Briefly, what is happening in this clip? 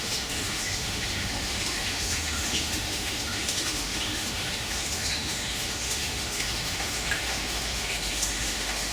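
Water from an onyx limestone bubbling-stone fountain welling out of the bore in the top and trickling and dripping down the stone's layered ledges onto gravel, a steady splashing patter.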